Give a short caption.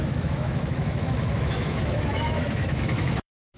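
Outdoor street ambience: a steady low rumble, with a faint murmur of voices and passing traffic.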